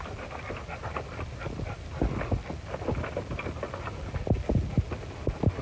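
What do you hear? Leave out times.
Irregular crackling and snapping of dry brush and dead wood as someone moves through it on foot.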